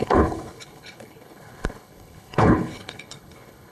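Throwing knives hitting a wooden pallet target twice, about two seconds apart. Each hit is a sharp knock followed by a short ring, with a brief click between them and faint metal clinks after the second.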